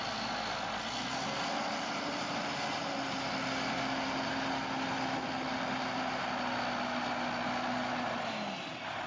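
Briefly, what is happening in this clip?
Cummins 14.0-litre inline-six turbo diesel in a 2000 Sterling A9500 semi truck running, its engine speed rising and falling back several times, with a high whine that follows the revs.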